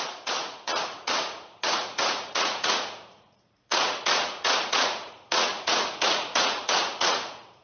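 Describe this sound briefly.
Handgun firing rapid strings of shots in an indoor range, each shot ringing off the walls. There are three strings: a long one, a pause, another long one.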